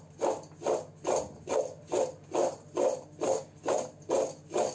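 Diced white radish cubes tossed in a stainless steel mixing bowl, the bowl shaken back and forth so the cubes slide and clatter against the metal in an even rhythm of about two and a half swishes a second, working the salt evenly through them.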